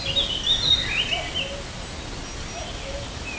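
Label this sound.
birds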